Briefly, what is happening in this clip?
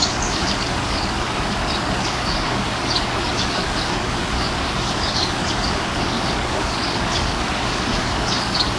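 Small birds chirping repeatedly in short, high notes over a steady background hiss with a low hum.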